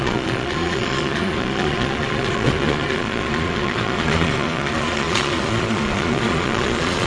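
Office multifunction colour copier running as it prints a copy: a steady mechanical hum with a few steady tones in it.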